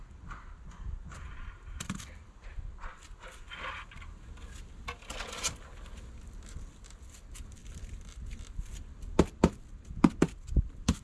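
Scattered scrapes and rustles of handling work, then a run of five or six sharp knocks about nine seconds in.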